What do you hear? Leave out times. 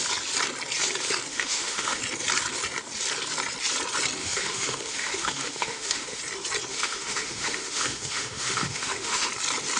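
Cow being hand-milked: jets of milk squirt into a steel bucket in quick, steady spurts.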